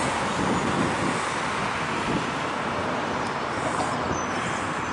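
Airbus A320's twin turbofan engines at takeoff thrust as the jet lifts off and climbs away: a steady rushing jet noise that slowly fades toward the end.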